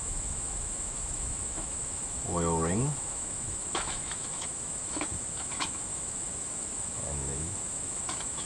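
A steady high-pitched insect chorus of crickets runs throughout. A few light metallic clicks come from piston rings being handled against the engine block, and a brief murmured voice is heard a few times.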